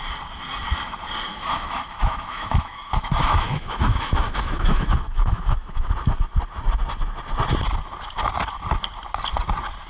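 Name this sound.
footsteps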